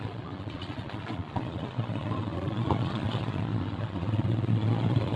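Chips deep-frying in large fryer baskets of oil, a steady sizzle, under a steady low engine-like rumble that grows louder in the second half, with a few sharp clicks.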